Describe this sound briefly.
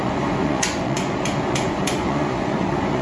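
Blacksmith's hammer striking a bent steel bracket on an anvil: about fifteen sharp, ringing blows at an uneven pace, some in quick runs, over a steady low rushing noise.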